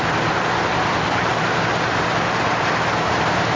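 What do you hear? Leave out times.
Steady low engine drone mixed with the noise of road traffic, unchanging throughout.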